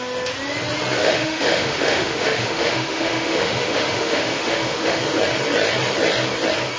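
Electric hand mixer running, its beaters working hazelnut flour into a batter of egg yolks, honey and coconut oil in a plastic bowl. The motor tone steps up slightly in pitch about half a second in, over a steady rhythmic churning.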